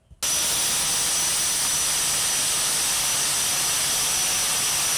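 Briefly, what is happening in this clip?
Angle grinder with a wire cup brush running at speed against a rusty painted steel gear wheel, stripping rust and paint, with a steady high whine over the scrubbing noise.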